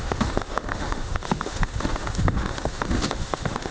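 Footsteps crunching and squelching in soft, sticky wet snow, heard as dense irregular crackling and pattering, with wind rumbling on the microphone.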